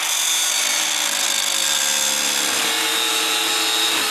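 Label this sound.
grinder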